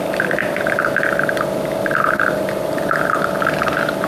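SPINN coffee machine dispensing a shot: a faint steady hum from the machine, with irregular little crackles and splashes from the coffee stream falling into the cup.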